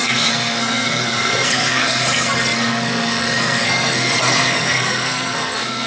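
Steady hum of running workshop machinery, with light rubbing and handling knocks as a steel fork tube is wiped with a rag and moved; a louder knock comes about four and a half seconds in.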